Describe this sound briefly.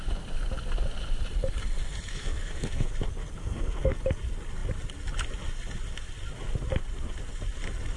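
Onboard sound of a mountain bike riding a dirt single track: wind buffeting the camera microphone over a steady rumble of tyres on the trail.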